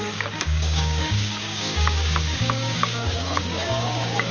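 Kimchi fried rice sizzling in a hot tabletop pan while two wooden spatulas stir and chop through it, with short scattered clacks of the spatulas against the pan.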